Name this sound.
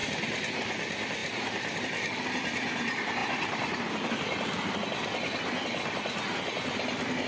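train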